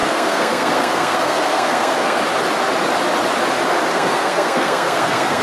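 River water rushing steadily over stones.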